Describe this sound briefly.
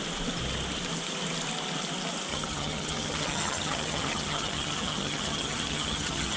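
Shallow channel water running and sloshing around a wader's legs.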